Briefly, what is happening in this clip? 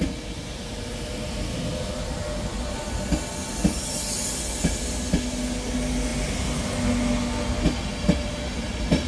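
LNER InterCity 225 train of Mark 4 coaches rolling past, its wheels clicking over rail joints over a steady rumble.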